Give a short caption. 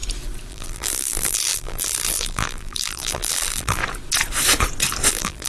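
Close-miked eating sounds: spaghetti slurped and chewed, with many short wet smacks and clicks of the mouth.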